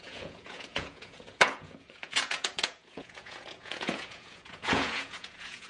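Padded shipping envelope being cut and torn open by hand and teeth: irregular crinkling and ripping of plastic and paper packaging, with one sharp knock a little under one and a half seconds in and the longest, loudest tear about three and a half seconds in.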